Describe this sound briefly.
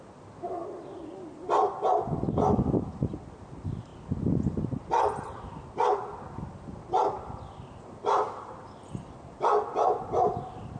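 A dog barking over and over in quick runs of two to five barks.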